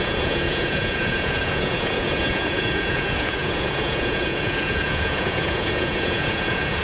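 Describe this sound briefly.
BNSF freight cars rolling past: a steady rumble of steel wheels on rail with a high ringing squeal from the wheels.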